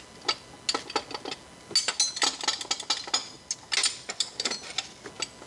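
Ratchet wrench clicking and metal tools clinking while a stubborn bolt on an engine bracket is worked loose. A few scattered clicks at first, then quick close runs of clicks from about one and a half seconds in.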